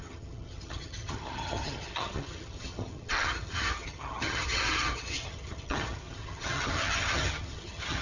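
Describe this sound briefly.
Rattling, scraping and knocks from a small child's bicycle being grabbed and climbed onto on a tiled floor.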